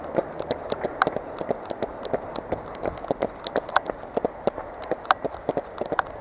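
Running footsteps on wet pavement in the rain, with a rapid, irregular patter of sharp taps from raindrops striking the body-worn camera, over a steady hiss of rain.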